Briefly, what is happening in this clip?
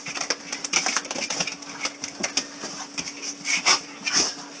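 Two dogs spinning and scuffling around excitedly, with many quick clicks and rattles from their claws on a hard floor.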